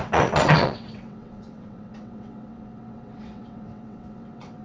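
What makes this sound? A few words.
knock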